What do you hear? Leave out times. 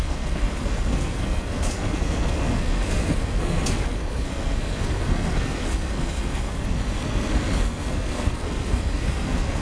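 A mixed freight train's cars rolling past at speed: steel wheels on the rails in a loud, steady rumble.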